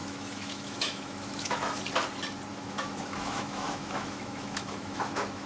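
Hands washed under a running tap at a stainless-steel sink, then paper towels pulled from a dispenser and rustled as hands are dried, with scattered short rustles and clatters. Underneath is a steady sizzling hiss and a low hum of commercial kitchen equipment, with a sharper knock at the very end.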